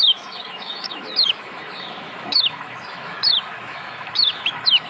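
Kecial kuning (Lombok yellow white-eye, a Zosterops) giving short, sharp falling 'ciak' chirps, about one every half second, over a steady rush of water. Near the end the chirps quicken into a fast, louder run.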